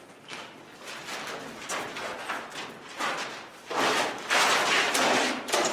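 Scuffing and rustling noise of people moving about on a gritty concrete floor, louder and rougher in the second half.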